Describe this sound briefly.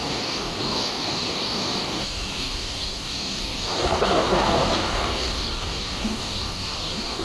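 Outdoor ambience at a rocky mountain stream: a steady high-pitched insect drone over a low rush of water.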